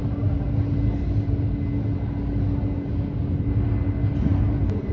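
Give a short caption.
Underground metro station ambience.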